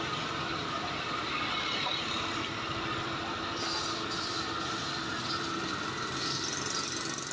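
Loud, steady din of a busy street market, with engine noise running through it.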